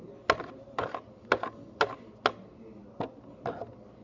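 A plastic My Little Pony figure tapped along the plastic floor of a toy playhouse as it is walked, making a series of sharp clicks about twice a second.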